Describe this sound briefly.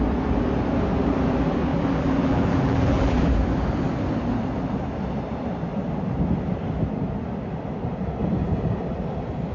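EF510 electric locomotive hauling a container freight train past at speed.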